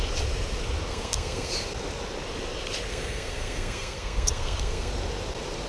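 Steady low rumble of traffic from the highway overpass, mixed with wind buffeting the microphone, with a few light clicks scattered through it.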